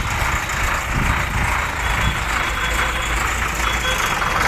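A heavy diesel truck engine running at idle: a steady low rumble under even outdoor noise.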